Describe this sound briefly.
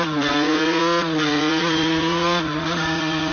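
Honda CR125 two-stroke motocross engine under way, heard from the rider's helmet.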